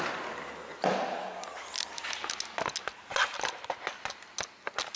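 Hatchback tailgate being unlatched and swung open. A sharp clunk comes about a second in, followed by a quick run of small clicks and knocks.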